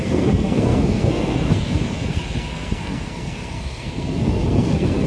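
Wind buffeting the microphone: a low, irregular rumble that swells, eases off around the middle, and swells again near the end.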